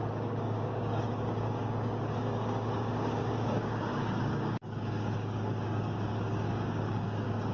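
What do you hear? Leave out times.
Engine and road noise of a 2006 Ford Mustang's 4.0 V6, in short clips cut together. It opens with a steady low hum.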